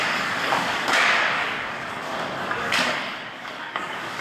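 Ice hockey play: skate blades scraping the ice and sharp stick-and-puck hits, the loudest about a second in and another about three seconds in.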